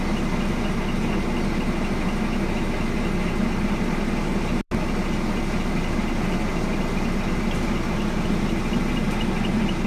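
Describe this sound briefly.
Scania R 480 truck's diesel engine idling steadily, heard from inside the cab.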